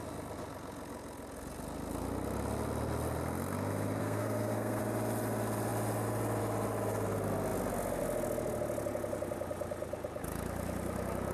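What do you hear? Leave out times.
Long 510 farm tractor's engine running as it moves with a box blade.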